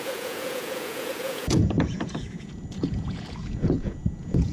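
Steady hiss with a faint hum from an underwater fishing camera's microphone, which cuts off about one and a half seconds in. Then a few knocks and bumps against a plastic kayak's hull, the loudest about two seconds in and near the end.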